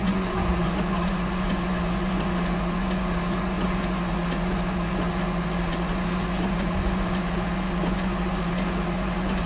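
Aircraft towing tractor running steadily, heard from inside its cab: a constant low hum with no change in pitch.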